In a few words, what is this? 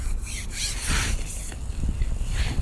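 fishing pole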